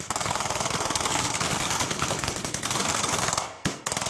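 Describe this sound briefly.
Rapid automatic gunfire with blank ammunition in long bursts: three bursts with short pauses between them.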